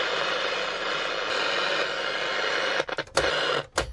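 VEF 202 transistor radio giving a steady hiss of static on the shortwave band, with no station coming through. About three seconds in the hiss breaks off, with a couple of sharp clicks as the radio's controls are switched.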